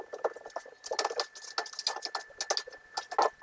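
Small handling noises: faint scratchy clicks and rustles, then a louder short rustle and clatter near the end, over a faint steady high whine.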